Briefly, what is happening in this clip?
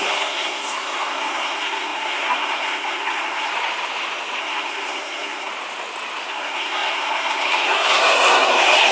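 Road traffic at a city intersection: a steady rush of cars going by, swelling several times as vehicles pass close.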